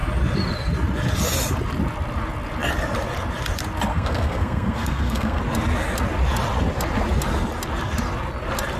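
Wind rumbling on a phone's microphone as a mountain bike rides along a tarmac road. From about three and a half seconds in come light, sharp clicks, settling into a run of about three a second.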